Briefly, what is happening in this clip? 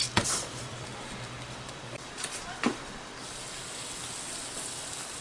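Food-prep handling at a waffle stall.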